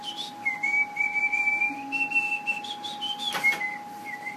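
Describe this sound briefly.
A whistled tune of held notes stepping up and down, over a steady high hum.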